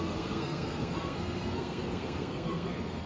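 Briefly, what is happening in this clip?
Odakyu 3000 series electric train pulling out of the station, a steady rumble of wheels on rail with short whining tones.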